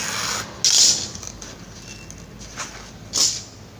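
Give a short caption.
Utility knife blade drawn through a dense foam sponge sheet along a steel ruler.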